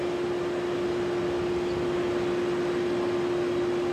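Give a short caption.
Demolition excavators' diesel engines and hydraulics running steadily, with a constant droning whine.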